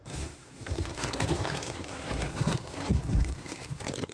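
Bubble wrap and plastic packaging crinkling and rustling as hands dig through a cardboard box, starting about half a second in, with one heavy thump about halfway through.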